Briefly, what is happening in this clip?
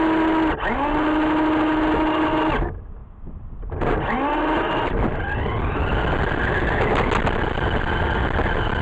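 Radio-controlled car's motor and gears whining, heard up close from a camera mounted on the car as it drives over sidewalk concrete.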